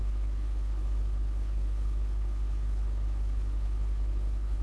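Steady low electrical hum with a faint, thin, steady high tone above it: the recording's background noise, unchanging throughout.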